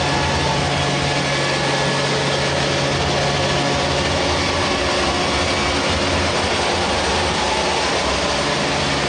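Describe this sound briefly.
Neato D7 and Samsung POWERbot VR9300 robot vacuums running, a steady whir of suction motors and brushes with a low hum underneath.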